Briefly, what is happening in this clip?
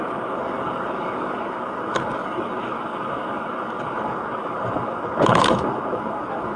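Steady road and engine noise of a car being driven.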